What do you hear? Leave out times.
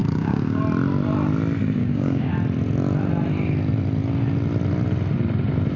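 Several dirt-bike engines idling together at a start line, with a couple of revs that rise and fall in pitch. A man's voice talks over them.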